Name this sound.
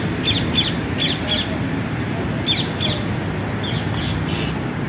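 bird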